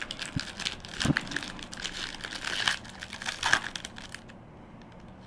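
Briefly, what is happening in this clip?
Upper Deck hockey card pack wrapper being torn open and crinkled in the hands.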